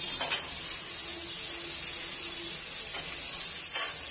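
Sliced onions sizzling in hot oil in an aluminium kadai, a steady high hiss, with a metal ladle scraping against the pan a few times as they are stirred.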